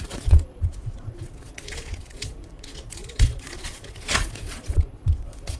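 Foil trading-card packs of 2015 Donruss Soccer being torn open and crinkled by hand, in irregular rustling bursts with the loudest about four seconds in. A few light knocks of cards and packs against the table.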